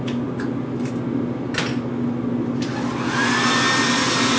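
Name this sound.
hair dryer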